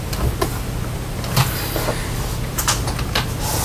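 A few sparse, irregular clicks of computer keyboard keys being pressed over a faint low hum.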